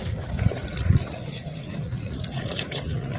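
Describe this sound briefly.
Water from a garden hose pouring into a plastic bucket onto dried poultry manure, a steady splashing pour as the bucket fills.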